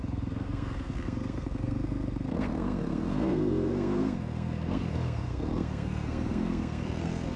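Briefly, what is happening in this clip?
Motocross bike engine ridden hard around a dirt track, its pitch repeatedly climbing and dropping as the throttle opens and closes through the gears. A few sharp knocks stand out over the engine.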